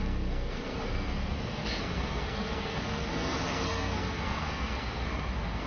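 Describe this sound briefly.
Steady engine and road noise of a moving car heard from inside the cabin, a continuous low rumble with a faint steady whine.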